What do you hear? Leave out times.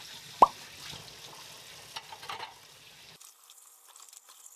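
Water running from a kitchen tap as dishes are washed by hand.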